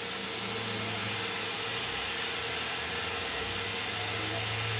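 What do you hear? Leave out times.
Tormach CNC milling machine running, its spindle and end mill cutting aluminum with a steady mechanical drone over a broad hiss.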